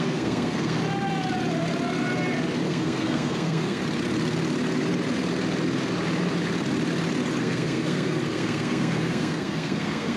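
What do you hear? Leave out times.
Motorcycle engine running loud and steady at an even pitch as the bike circles the vertical wooden wall of a wall of death.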